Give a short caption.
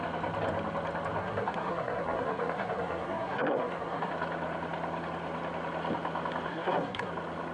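Fishing boat's diesel engine running steadily under way.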